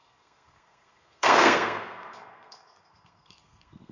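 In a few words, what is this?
pistol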